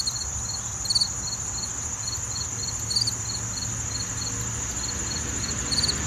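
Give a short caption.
Insects chirping outdoors.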